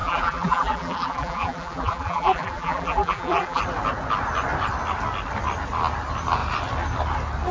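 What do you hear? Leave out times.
A flock of greater flamingos calling: a continuous goose-like honking and gabbling of many short calls.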